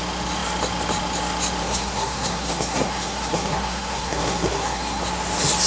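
Flat paintbrush scratching lightly across a painted board while laying down a base coat: a string of faint short strokes, then a louder brief rustle near the end.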